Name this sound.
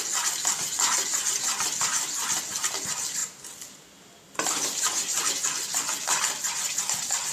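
stirring utensil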